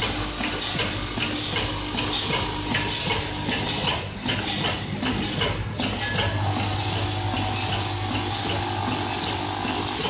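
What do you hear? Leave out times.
Hardware-parts counting and packing machine running, its vibratory bowl feeder shaking small metal nuts and washers: a steady hum under a constant hiss and dense rattling.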